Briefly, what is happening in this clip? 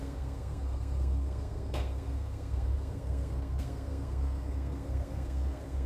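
Steady low rumble and hum of bakery machinery running, with a few light knocks and taps.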